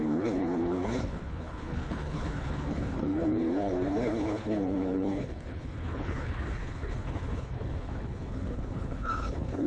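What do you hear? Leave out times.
Off-road dirt bike engine under hard riding, its revs repeatedly climbing and dropping as the rider accelerates and shifts.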